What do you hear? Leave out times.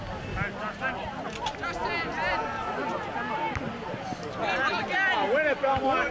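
Voices calling and shouting across a soccer field, unintelligible and overlapping.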